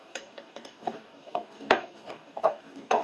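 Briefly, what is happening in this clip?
A hex key clinking and clicking against the central blade bolt and the steel blade of a garden shredder as the bolt is unscrewed: a string of irregular light metal clicks, a few sharper than the rest.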